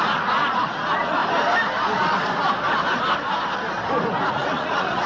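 An audience laughing at a joke's punchline: a steady wash of many people laughing together.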